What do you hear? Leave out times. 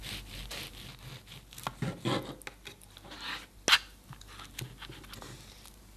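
Serrated bread knife sawing through the edge of a layered sponge cake with whipped cream and strawberries: a run of soft rasping strokes, with a few sharp clicks.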